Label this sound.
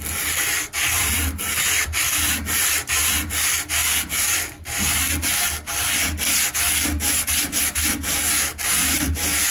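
sandpaper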